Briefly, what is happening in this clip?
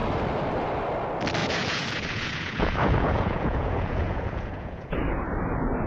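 Booms like artillery fire, each fading into a long rumble.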